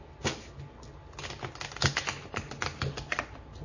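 A deck of tarot cards being shuffled by hand: a run of irregular clicks as the cards strike and slide against one another.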